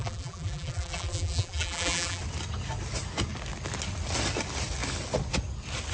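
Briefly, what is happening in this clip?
Metal digging bar jabbing into dry soil and leaf litter, giving irregular sharp knocks with bursts of scraping and rustling.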